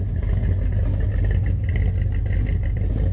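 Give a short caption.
1970 Chevrolet Chevelle's engine idling steadily after a cold start, with a loud, even low rumble.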